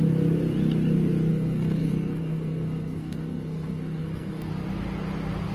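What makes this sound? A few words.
vehicle engine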